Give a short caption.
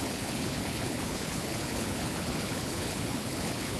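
Large waterfall with heavy flow, pouring down into a rocky pool and smaller cascades: a loud, steady rush of falling water.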